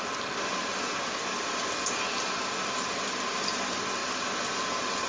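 Battered Spam fries sizzling steadily as they shallow-fry in hot oil in a frying pan.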